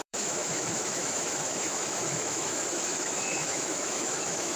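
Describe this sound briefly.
River water pouring over a low weir and through rapids: a steady, even rush of water, broken by two very brief dropouts.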